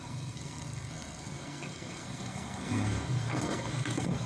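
Glass pot lid being set onto a metal cooking pot, clinking and clattering several times near the end, over a steady background hiss.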